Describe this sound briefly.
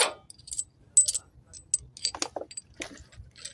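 Small metal engine parts clinking and rattling as they are handled and dropped into a plastic tray.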